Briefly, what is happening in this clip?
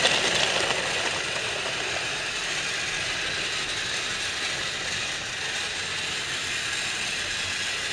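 Battery-powered Trackmaster toy trains running on plastic track, their small motors and gears making a steady mechanical whirr and rattle.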